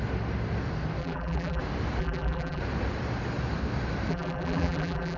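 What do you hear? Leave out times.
Steady rumble of engines and road traffic, with a low engine drone and a constant noisy wash over it.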